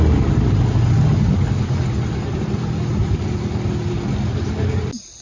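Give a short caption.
Small boat's outboard motor running steadily.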